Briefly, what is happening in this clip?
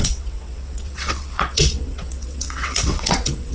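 Cottage cheese being emptied from its plastic tub into a glass mixing bowl.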